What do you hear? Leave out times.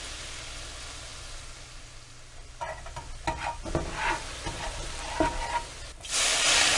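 Sizzling sound, like food frying in hot oil.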